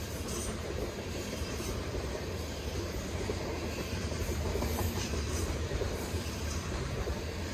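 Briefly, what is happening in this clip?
Freight train of grain cars rolling past at track side: a steady rumble of steel wheels on rail, with scattered clacks and short squeals from the wheels.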